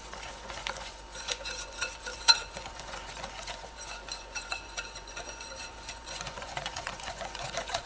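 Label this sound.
whisk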